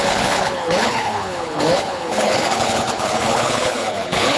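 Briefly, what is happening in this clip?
Vintage racing motorcycle engine revved hard while standing still, in quick repeated throttle blips.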